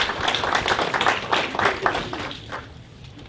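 A small audience applauding, which dies away about two and a half seconds in.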